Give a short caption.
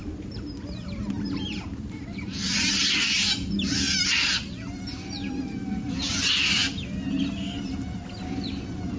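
High-pitched animal calls: many short falling chirps and squeaks.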